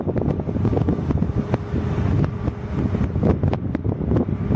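Wind buffeting the microphone with frequent crackling pops, over the steady low rumble of a Boeing 737 airliner's jet engines on final approach.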